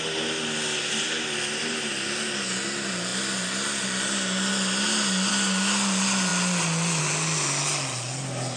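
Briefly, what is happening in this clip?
Diesel pulling tractor's engine running hard under load as it drags a weight-transfer sled down the track. The engine note wavers.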